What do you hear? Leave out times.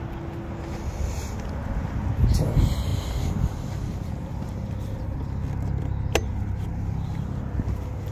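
A car door being unlatched and swung open, with several sharp clicks and knocks from the latch and handle over a steady low rumble.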